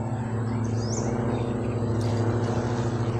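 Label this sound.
engine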